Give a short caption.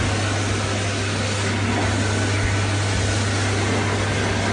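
An electric blower running steadily: an even rushing sound with a constant low hum underneath.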